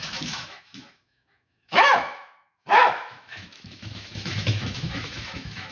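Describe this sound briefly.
Small dog barking in short bouts.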